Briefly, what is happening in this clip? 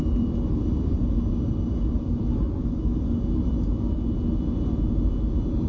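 Boeing 737-500's CFM56 jet engines heard from inside the cabin over the wing.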